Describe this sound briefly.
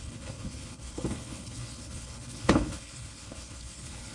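Food sizzling as it fries in a pan, a steady hiss broken by a few sharp clicks.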